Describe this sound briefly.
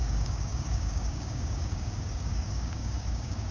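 Steady outdoor background noise.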